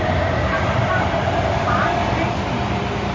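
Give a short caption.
Toei Mita Line 6500-series train's traction motors heard from inside the car as it pulls away from a station. A steady whine gives way to several tones rising in pitch together as the train accelerates, over a growing rumble from the running gear.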